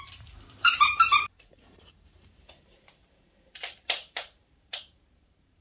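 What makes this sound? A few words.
squeaky toy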